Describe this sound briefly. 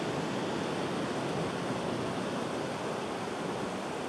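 Muddy, flood-swollen river flowing.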